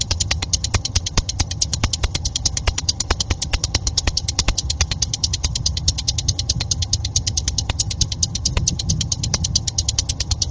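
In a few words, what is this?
clackers toy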